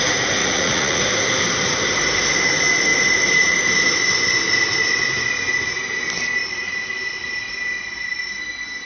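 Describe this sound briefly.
Elron Stadler FLIRT diesel multiple unit running past on the rails.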